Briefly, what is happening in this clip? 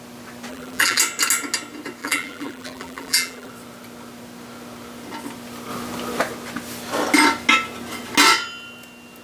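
Small bolts and metal engine parts clinking and tapping together as they are handled and fitted by hand, in several short clusters of sharp clicks, with a steady low hum underneath.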